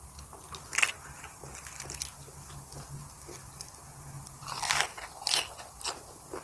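Close-up chewing of a mouthful of raw shrimp and crisp fresh lettuce, with wet crunches. The loudest crunches come about half a second in and again around four and a half to six seconds in.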